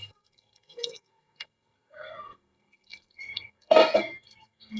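A hand mixing thick gram flour and rice flour batter with water in a steel bowl: a few scattered wet squelches, the loudest about four seconds in.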